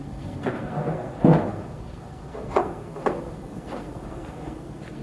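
Stainless steel gas grill lid being lifted open, with a few metallic clunks and knocks; the loudest comes about one and a half seconds in.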